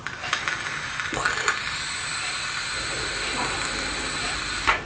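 Vaporesso Drizzle e-cigarette being drawn on, its 1.4-ohm coil firing: a few crackles at first, then a steady high hiss of air and vapour that cuts off suddenly about five seconds in.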